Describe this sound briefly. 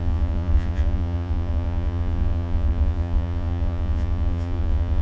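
Audi A6 Allroad 3.0 TDI V6 diesel running: a steady low rumble with no change in pitch or loudness, with a few faint ticks.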